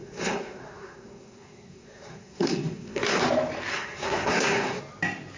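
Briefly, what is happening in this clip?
Orange PVC drain pipe and elbow fitting knocking and scraping on a concrete floor as they are handled and pushed into place, in several separate knocks and scrapes.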